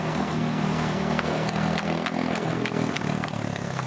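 Quarter midget race car's Briggs & Stratton Animal single-cylinder engine running on the track, its pitch rising and falling as the car goes around.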